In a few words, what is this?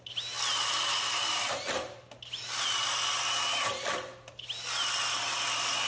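power drill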